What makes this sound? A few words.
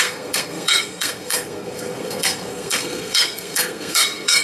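hammer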